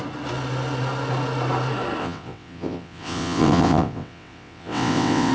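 Cordless drill driving screws with washers through a steel frame's feet into wooden blocks: the motor runs steadily for about two seconds, there is a short louder noise about three and a half seconds in, and the motor runs again at a higher pitch near the end.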